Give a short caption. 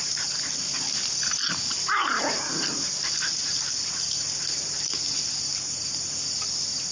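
Puppies at play, yipping and growling, with short sharp barks here and there.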